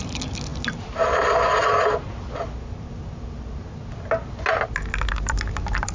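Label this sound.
oven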